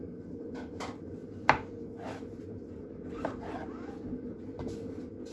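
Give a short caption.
Knife slicing mushrooms on a plastic chopping board.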